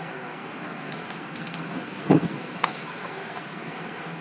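A few faint clicks and taps at a computer keyboard, with one louder short knock about two seconds in, over quiet room noise.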